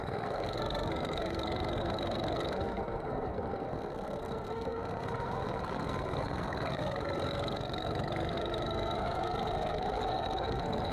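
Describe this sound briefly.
Go-kart engine heard from onboard at racing speed.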